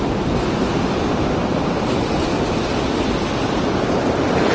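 Ocean surf breaking and foamy wash running over shallow sand, with wind on the microphone; the wash swells louder near the end.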